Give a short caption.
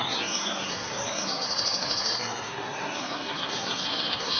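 Woodland songbirds singing.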